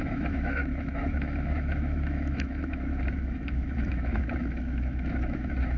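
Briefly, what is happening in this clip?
ATV engine running steadily while riding along a dirt trail, heard up close from the machine the camera is mounted on.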